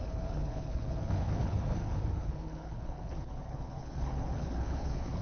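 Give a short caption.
Mitsubishi rally car's engine, heard from inside the cabin, pulling hard and climbing in pitch, dropping back at each gear change and climbing again, over a heavy low rumble.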